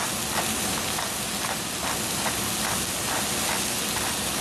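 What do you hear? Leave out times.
Food frying in a pan, a steady sizzle throughout.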